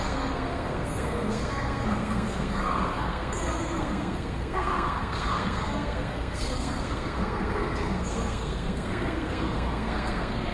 From the station hall, Through the underground road, To the station platform
Chiayi City, West District, 嘉義火車站第二月台